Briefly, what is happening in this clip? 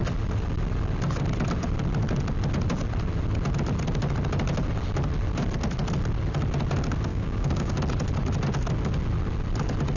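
Faulty microphone audio: a loud, steady crackling noise over a low rumble, with no speech in it.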